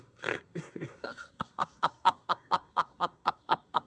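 A man's deliberate laughter-yoga laughter: after a breathy gasp he laughs in a long, even run of short 'ha' pulses, about five a second.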